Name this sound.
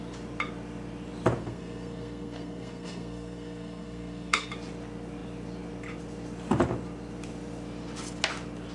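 spatula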